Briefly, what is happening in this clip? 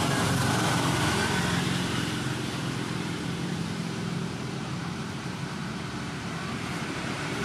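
Motor vehicle engines passing on a road, a steady low hum that swells and fades a few times.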